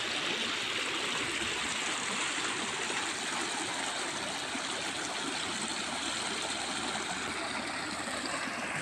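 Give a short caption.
Natural hot-spring water running and splashing over rocks in a shallow stream channel: a steady rushing.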